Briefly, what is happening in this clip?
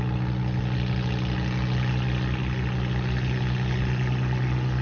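Antique Minneapolis-Moline tractor engine running steadily under heavy load as it drags a weight-transfer pulling sled, the sound growing louder as the tractor comes closer.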